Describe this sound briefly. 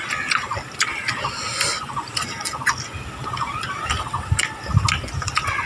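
Close-up eating sounds of people chewing rice and fried chicken eaten by hand.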